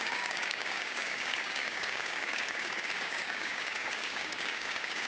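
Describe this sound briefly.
Audience applauding steadily in a concert hall, a dense, even patter of many hands clapping.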